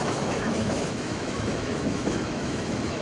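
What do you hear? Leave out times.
Steady rail noise of a sightseeing train running, heard from an open-sided passenger car: wheels rumbling and clacking over the rail joints.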